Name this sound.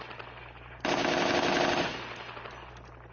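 machine gun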